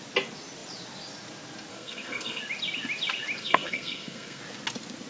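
Metal grill tongs clicking against the kettle grill's cooking grate a few times, sharply, with the strongest click about three and a half seconds in. A songbird sings a quick run of short repeated chirps in the middle.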